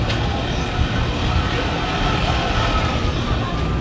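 City street ambience: a steady low rumble of distant traffic, with a few faint clicks.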